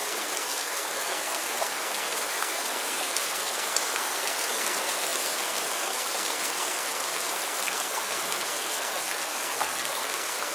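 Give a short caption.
Heavy rain falling steadily: a dense, even hiss with a few faint scattered drop ticks.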